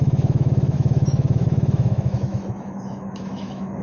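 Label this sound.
motorcycle engine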